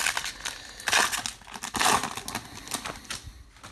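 Foil wrapper of a trading card pack being torn open and crinkled, in a few sharp rips. The loudest come about one and two seconds in, then it tapers to faint rustling.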